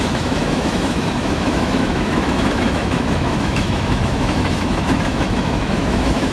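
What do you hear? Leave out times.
CSX open-top coke hopper cars rolling past close by: a steady, loud rumble and clatter of steel wheels on the rails, with no break.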